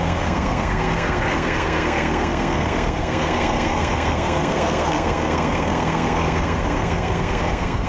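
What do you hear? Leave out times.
Racing kart engine heard close up from onboard at full race pace, its pitch repeatedly winding up along the straights and dropping back as the throttle comes off for corners.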